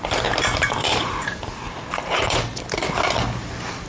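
Metal clinks and knocks as D-type cells are slid out of a metal torch body and set down on a table, several separate clicks spread through the moment.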